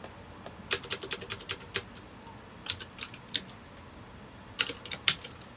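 Computer keyboard being typed on in three short runs of key clicks: about a second in, around three seconds, and near five seconds, with pauses between.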